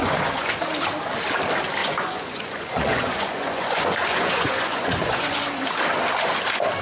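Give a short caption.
Hollow blue plastic drum knocking and scraping as a polar bear bites and tugs at it at the water's edge, with water sloshing around it. The knocks come irregularly.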